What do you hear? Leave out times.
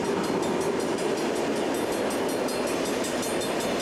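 A freight train's boxcars rolling past at steady speed, with the continuous noise of steel wheels running on the rails.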